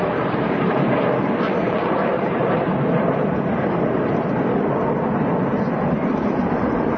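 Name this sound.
jet aircraft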